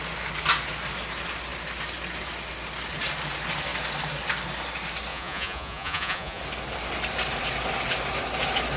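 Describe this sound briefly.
Battery-powered LEGO train running on plastic track: a steady motor hum and the rattle of the wheels on the rails, with a few sharp clicks.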